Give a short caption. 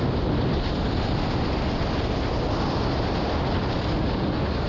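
Steady, loud wind blasting the microphone over water rushing and spray hissing off the hulls of a Nacra 20 beach catamaran sailing fast in strong wind.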